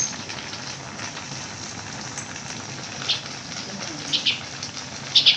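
Crabs and vegetables simmering in coconut milk in a metal wok, a steady bubbling hiss. A few short, sharp clicks come through it, the loudest just after the start and a cluster near the end.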